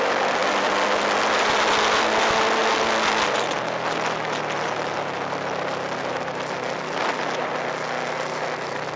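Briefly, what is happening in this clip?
Motorcycle engine running on the road, its pitch rising and falling as the revs change through the bends.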